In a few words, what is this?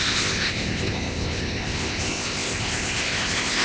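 sizzling meat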